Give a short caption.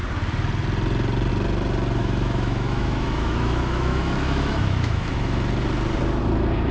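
Honda Super Cub C125's single-cylinder four-stroke engine and exhaust on the move.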